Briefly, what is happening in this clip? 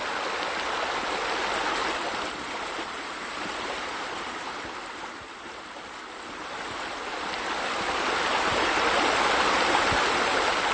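Running water rushing and splashing steadily.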